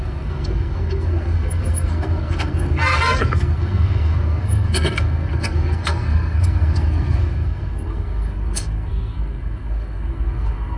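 An engine running steadily with a low hum, with a few short clicks and knocks over it and a brief clatter about two and a half seconds in.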